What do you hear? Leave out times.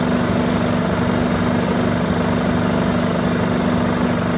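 Film projector running with a steady, unchanging mechanical hum.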